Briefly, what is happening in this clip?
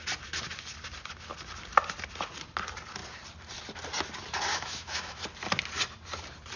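Paper rustling and light scraping as the pages and pockets of a handmade paper journal are handled, flipped and pressed flat.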